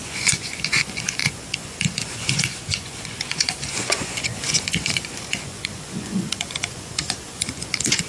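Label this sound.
loom hook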